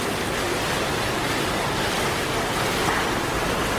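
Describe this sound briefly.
Steady rushing splash of water churned by water polo players swimming and grappling for the ball.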